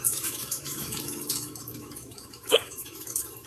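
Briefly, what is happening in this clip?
Light rain falling, a steady patter of drops. A single sharp tap.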